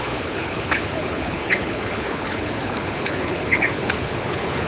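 Footsteps climbing stone steps, a light step about every three-quarters of a second, over a steady rushing outdoor background.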